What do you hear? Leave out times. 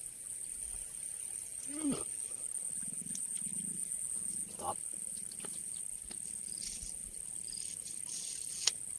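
Insects chirring steadily at a high pitch, with a few short, faint sounds over it, among them the small splash of a wader fish being lifted from the water on a fishing line.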